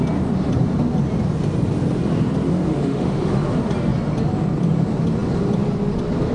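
Steady low rumble of wind and road noise from a moving motorcycle, with no clear engine note standing out.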